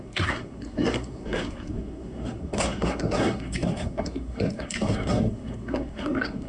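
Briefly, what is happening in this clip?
Close-miked eating sounds: chewing and crunching, a steady run of short crackling clicks and wet smacks.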